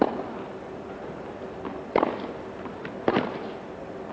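Tennis ball hit back and forth in a rally: three sharp pops, the second about two seconds after the first and the third about a second later, each with a short ring after it.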